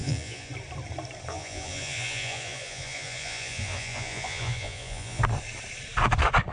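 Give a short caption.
Muffled underwater sound through a GoPro dive housing.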